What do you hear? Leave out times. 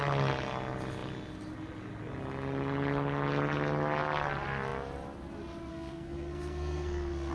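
Goosky RS7 electric RC helicopter in flight: its rotors give a pitched whine with a rhythmic blade whoosh, sliding up and down in pitch and swelling and fading in loudness as it manoeuvres and passes.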